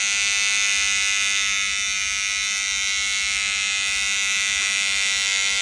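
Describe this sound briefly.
Small electric pet hair clipper running with a steady, even buzz.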